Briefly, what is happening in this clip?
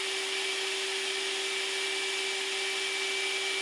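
Industrial vacuum cleaner switched on.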